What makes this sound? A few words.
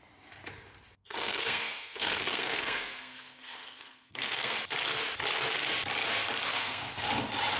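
impact wrench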